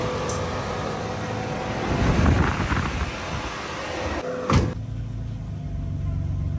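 1990 Mercedes-Benz W124 300E's M103 three-litre straight-six idling smoothly with the bonnet open, a steady tone running through it. A sharp thump comes a little under five seconds in, after which the idle sounds duller.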